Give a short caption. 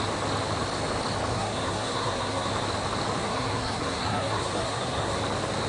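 Night insects chirping steadily in a high, wavering band, over a low steady hum.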